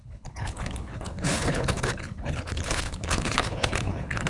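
Packaging being handled: a plastic bag around a server bezel crinkling and foam packing inserts rubbing against the cardboard box, a dense run of fast, irregular crackles and rustles that builds after the first half-second.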